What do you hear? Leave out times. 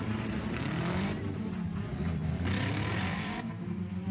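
Several banger-rally cars' engines revving hard at once, their pitches rising and falling and overlapping as the cars are driven and rammed in the arena.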